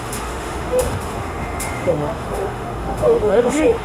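Shouted voices across an open football pitch, loudest in the last second, over steady outdoor background noise. A single sharp knock comes about a second in.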